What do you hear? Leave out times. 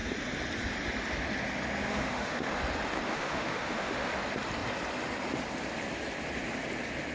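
Shallow creek water running over rocks in a steady rush.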